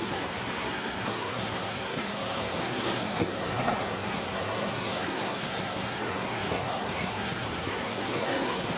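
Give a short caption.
Water pouring through a canal lock gate, a steady, dense rushing hiss.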